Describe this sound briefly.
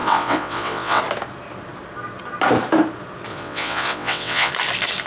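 Hands handling a cardboard card box and a foil-wrapped trading card pack.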